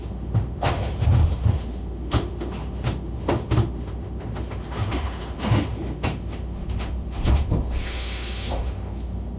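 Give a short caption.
Scattered faint clicks and knocks of small household handling noises.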